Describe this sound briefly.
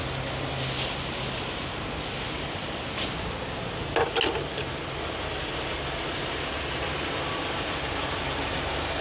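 Steady low rumble of idling diesel truck engines.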